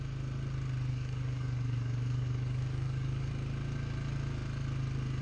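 ATV engine running steadily while the quad rides along a trail, heard from the rider's seat as an even, unchanging drone.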